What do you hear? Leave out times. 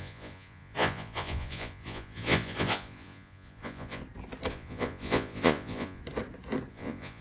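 A small screwdriver turning out the laptop's bottom-case screws, with irregular clicks and taps of the bit and loose screws against the case.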